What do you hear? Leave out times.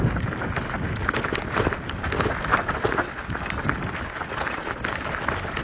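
Mountain bike rolling down a rocky gravel singletrack: tyres crunching over loose stones and the bike rattling, a dense run of small clicks over a steady rumble of wind on the microphone.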